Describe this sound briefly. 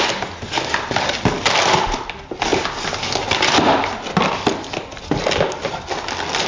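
Packaging being handled and pulled open close to the microphone: loud, continuous crinkling and rustling with irregular sharp crackles, starting abruptly.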